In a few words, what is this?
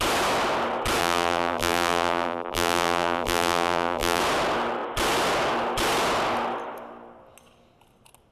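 revolver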